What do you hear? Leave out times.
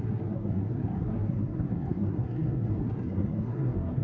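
Steady cabin noise of a Boeing 777-200ER in flight, heard from a window seat over the wing: the even roar of its GE90 engines and the airflow, unbroken throughout.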